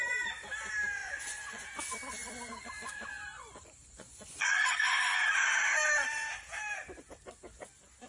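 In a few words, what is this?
rooster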